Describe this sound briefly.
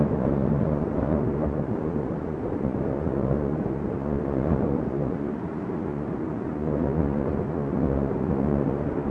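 Wind blowing: a low, even rush that swells and eases in gentle gusts.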